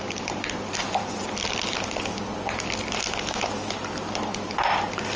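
Thin plastic piping bag crinkling as it is handled and filled with thick lemon cream from a silicone spatula, with small scattered scrapes and ticks and one short louder sound near the end.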